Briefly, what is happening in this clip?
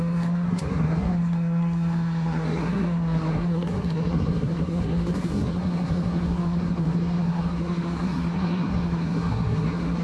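A 2000 NovaBus LFS city bus's diesel engine and drivetrain running under way, heard from inside the cabin as a strong steady hum with engine notes rising and falling.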